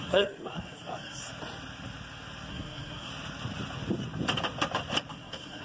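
A Jeep Wrangler JK's 3.8-litre V6 idling in gear with the clutch out while the unloaded tires turn freely: the Trutrac limited-slip differential is not sending torque to the wheels that have grip. About four seconds in comes a quick run of sharp clicks, which the spotter takes for a U-joint binding at full axle articulation.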